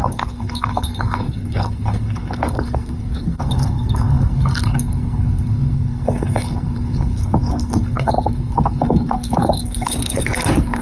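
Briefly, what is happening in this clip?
A shepherd-mix dog gnawing and chewing a hard, long-lasting "everlasting" chew treat, with irregular clicks and crunches of teeth on the treat.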